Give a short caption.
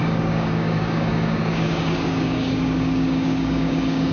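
Edmiston HYD circular sawmill's large saw blade running steadily.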